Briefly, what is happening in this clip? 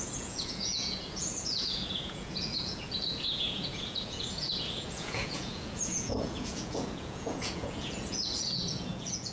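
Small birds chirping and twittering without pause over a light outdoor background hiss, with a few scattered knocks.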